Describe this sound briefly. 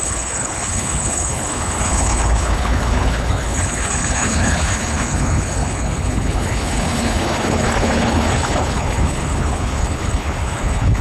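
Vehicles driving slowly along a snowy street: engine and tyre noise with a steady low rumble.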